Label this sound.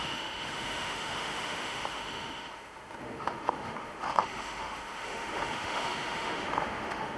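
wind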